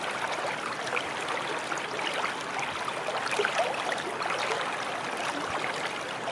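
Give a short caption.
Steady water sound: a continuous wash with many small drips and splashes through it.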